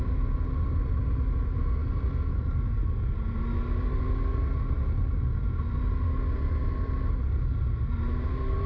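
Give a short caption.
Motorcycle engine heard from the rider's seat, rising in pitch under throttle and dropping back several times as the bike accelerates and eases off through bends, over a heavy, steady rumble of wind on the microphone.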